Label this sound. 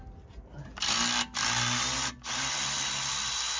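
cordless ratchet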